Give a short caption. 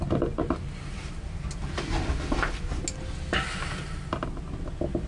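Irregular clicks, knocks and scrapes of hand work driving screws with a screwdriver, over a steady low rumble.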